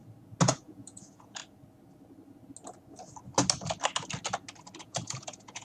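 Typing on a computer keyboard: a couple of separate key presses in the first second, then a quick run of keystrokes from about three and a half seconds in until shortly before the end.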